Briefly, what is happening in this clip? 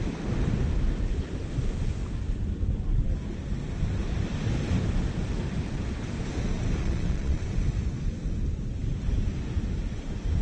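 Small surf washing onto a sandy beach.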